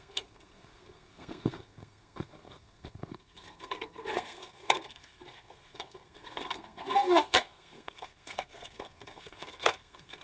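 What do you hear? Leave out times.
Scattered sharp metal clacks and clicks with bursts of rustling as a folding titanium mini wood stove is handled and taken apart, its panels knocking together.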